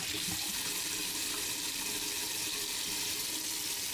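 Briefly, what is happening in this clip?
Tap water running into a sink basin, splashing and bubbling steadily.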